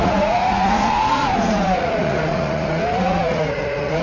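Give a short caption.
Armattan Rooster 5-inch FPV quadcopter's brushless motors whining as heard from its onboard camera, the pitch rising and falling with throttle.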